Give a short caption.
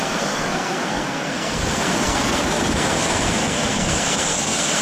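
Small ocean waves breaking and washing up a sandy beach, with wind buffeting the microphone.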